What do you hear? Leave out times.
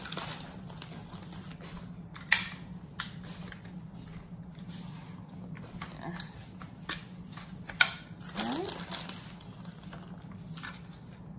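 Plastic bag of shredded mozzarella crinkling and rustling as a hand digs cheese out of it, with a couple of sharp clicks, over a steady low hum.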